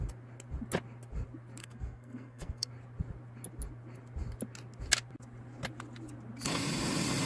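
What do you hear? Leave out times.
Small clicks and taps of handling and a screwdriver on plastic parts.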